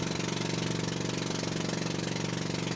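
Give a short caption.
An outrigger fishing boat's engine running steadily while under way, a constant drone over a steady hiss of water and wind.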